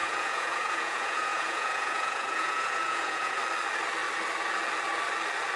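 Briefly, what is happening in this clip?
Small electric motor of a children's mini pottery wheel running steadily with the wheel head spinning: a constant high whine that wavers slightly in pitch over an even hum.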